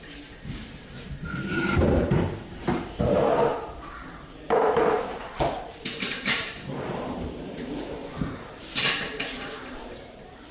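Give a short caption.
Knocks, scrapes and clatter of a white laminated board panel and wardrobe drawer parts being handled, with the panel set down on a wooden floor.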